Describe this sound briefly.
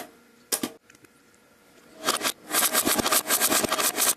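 Typewriter typing: quick runs of typebars striking the paper.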